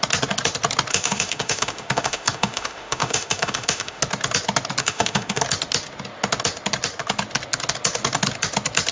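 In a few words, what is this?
typewriter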